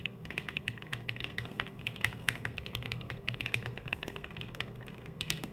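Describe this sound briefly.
Fast typing on a Gerald65 mechanical keyboard with an acrylic case and acrylic plate, sitting on a desk mat. The lubed linear switches (Tecsee Blue Velvet alphas, Gateron Red Ink modifiers) under Infinikey keycaps clack in a quick, continuous stream, with a few brief pauses.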